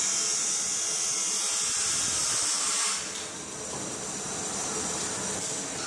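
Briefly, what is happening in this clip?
Metal-turning lathes running in a machine shop: a steady hum.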